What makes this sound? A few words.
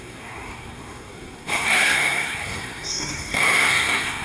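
squash ball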